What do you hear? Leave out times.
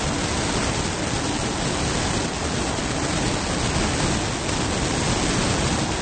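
Small aircraft generator gas turbine (about 40,000 rpm) running with a loud rushing roar and a high whine.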